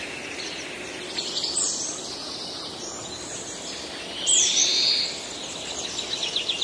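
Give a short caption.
Several songbirds singing at once: overlapping high whistled phrases, quick downward-sweeping notes and fast trills, one after another.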